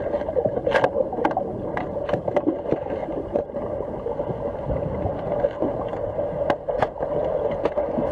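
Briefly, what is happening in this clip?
Underwater pool ambience during an underwater hockey game: a steady muffled hum and water churn, with many sharp clicks and knocks from hockey sticks and the puck striking the tiled pool floor.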